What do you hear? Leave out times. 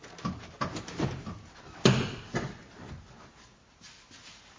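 Irregular knocks, clunks and rustling from a person climbing into, shifting in and reaching around a fixed-back bucket seat in a car's cabin.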